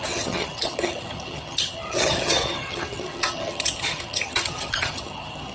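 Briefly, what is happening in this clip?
Wooden chopsticks clicking irregularly against a ceramic rice bowl as food is picked over, with close-up chewing of cured fish and vegetables in between.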